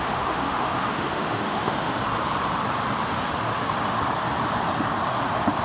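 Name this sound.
waterfall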